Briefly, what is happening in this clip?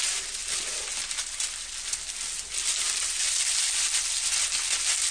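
Dry reed-grass tinder nest rustling and crinkling in the hands as it is gathered up and folded around a glowing fire-drill ember.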